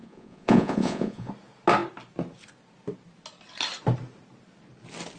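Objects knocked and set down on a wooden table: two sharp knocks about a second apart, then lighter metallic clicks and scrapes as a metal dagger is handled. A rustle of plastic wrapping starts near the end.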